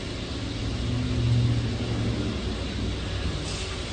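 A motor vehicle passing outside: a low engine rumble that swells about a second in and fades away over the next two seconds. Near the end, water from the kitchen tap starts to run.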